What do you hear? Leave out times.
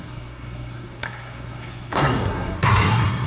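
A basketball bouncing on a hardwood gym floor, each bounce ringing out in the echoing hall.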